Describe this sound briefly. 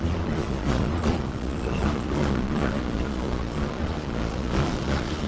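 Container freight train passing close by, its wagons rumbling steadily with repeated clicks and clatter from the wheels.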